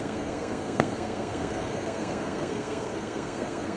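Wood fire burning in a metal fire pit, faint and steady, with one sharp crackling pop about a second in.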